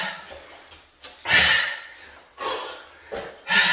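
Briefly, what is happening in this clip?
A man breathing hard from exertion mid-workout.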